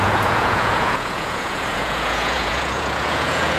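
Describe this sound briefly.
Heavy diesel trucks with semi-trailers driving slowly through a junction, engines running and tyres on the road, over steady road traffic noise.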